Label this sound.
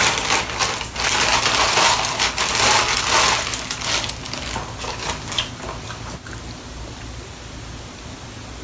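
plastic bag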